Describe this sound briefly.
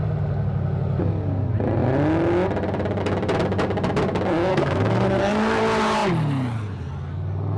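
Turbocharged Fox Body Mustang engine held at high revs during a smoky burnout, its rear tyres spinning on the pavement. The revs waver steadily, with a high whistle rising over the engine now and then.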